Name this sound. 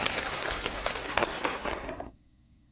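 recording noise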